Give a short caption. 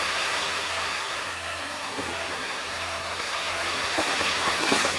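Wind blowing across the microphone over a steady low rumble.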